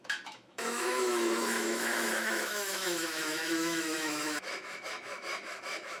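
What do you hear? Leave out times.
Woodworking on a wooden rifle stock.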